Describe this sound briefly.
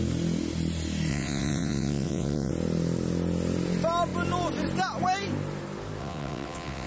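Road traffic.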